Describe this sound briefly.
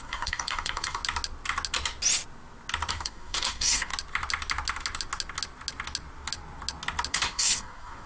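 Computer keyboard keys being pressed to navigate menus: separate clicks at uneven intervals.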